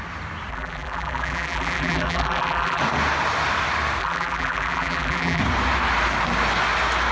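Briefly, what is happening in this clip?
Outdoor road traffic.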